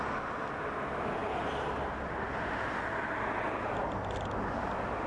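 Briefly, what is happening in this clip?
A motor vehicle passing close by.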